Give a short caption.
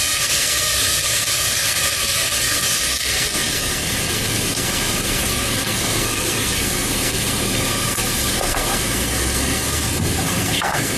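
Steady hiss from a lit gas stove burner heating a pot.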